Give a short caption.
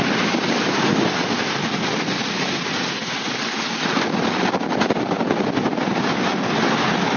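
Heavy storm surf breaking and foaming over a rocky shore, with strong wind rushing over the microphone: a loud, steady wash of noise.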